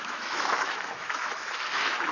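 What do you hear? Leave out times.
Water splashing and trickling as African elephants drink, spilling and squirting water from their trunks.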